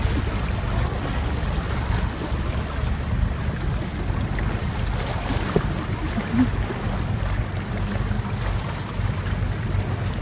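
Small waves lapping and trickling against shoreline rocks over a low steady hum, with two brief knocks about five and a half seconds in.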